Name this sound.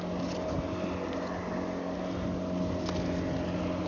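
engine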